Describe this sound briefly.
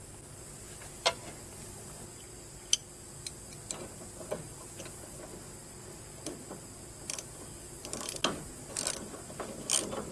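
Hand ratchet wrench clicking as a nut on a lawn tractor's steering spindle is turned.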